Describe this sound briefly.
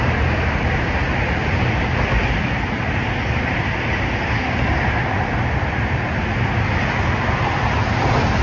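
Steady low rumble of traffic crossing a large suspension bridge, mixed with wind on the microphone.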